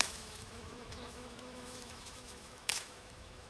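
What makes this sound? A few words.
insect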